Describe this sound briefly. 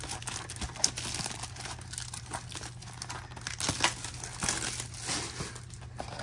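A cardboard trading-card box being opened by hand and its wrapped packs pulled out and stacked: irregular crinkling and tearing of packaging with scattered sharp clicks and rustles.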